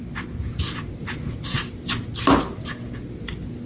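Hand pressing a fish fillet into breadcrumbs in a bowl: faint, scattered crumbly rustles and ticks, with one sharp knock about two and a half seconds in.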